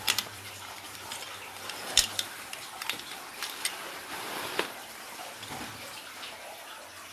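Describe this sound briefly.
Scuffs and scattered knocks of cavers crawling over rock and mud, their gear now and then clicking against stone, over a steady hiss.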